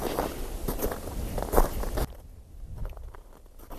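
Footsteps of hiking boots on a mountain trail: a noisier stretch of steps, then, after about two seconds, a sudden drop to quieter, softer steps in snow.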